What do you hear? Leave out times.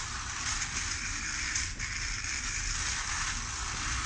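Technofix tin clockwork shunting train running: the wound spring motor whirs and the tin wheels rattle steadily along the tin track, with occasional sharper clicks.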